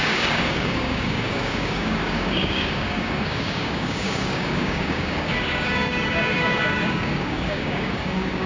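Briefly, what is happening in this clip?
Steady crowd and traffic noise on a busy elevated train-station walkway.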